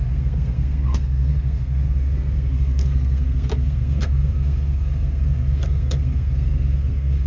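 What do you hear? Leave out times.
Ford Boss 302 V8 idling steadily, heard from inside the car's cabin, with a few light clicks over it.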